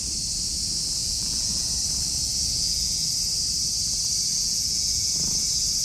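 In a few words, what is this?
cat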